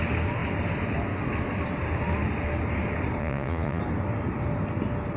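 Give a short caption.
Outdoor field ambience dominated by an insect, likely a cricket, chirping in a steady, evenly pulsed high-pitched trill, with a faint low hum underneath.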